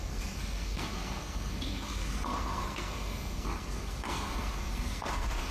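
Tennis rally: racket strikes and bounces of a low-compression green tennis ball, five or so sharp hits spaced about a second apart, the loudest about four seconds in.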